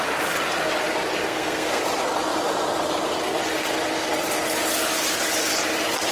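Wheeled tractor's diesel engine running steadily, with grass brushing close to the microphone.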